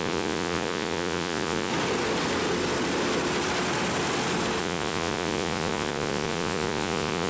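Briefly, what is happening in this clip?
Kubota DC-105X combine harvester running steadily at work: its diesel engine and threshing machinery make a loud, even mechanical din.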